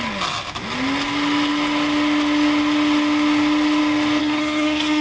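Countertop blender with a glass jar grinding the last few cookie pieces into crumbs. The motor winds down just after the start, starts again about a second in, then runs steadily.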